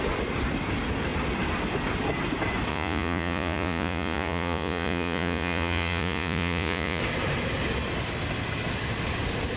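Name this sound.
freight train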